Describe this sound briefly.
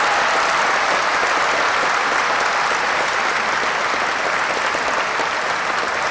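Crowd applauding steadily in a large hall, greeting a point just awarded in a kendo bout, slowly dying down.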